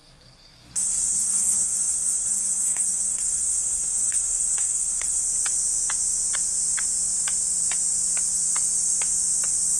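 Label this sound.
cicadas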